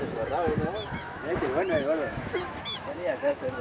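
Several voices shouting and calling out over one another, rising and falling in pitch.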